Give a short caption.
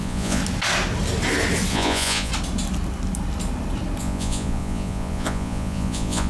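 Irregular light clicks and taps of small tools and phone parts being handled during smartphone reassembly.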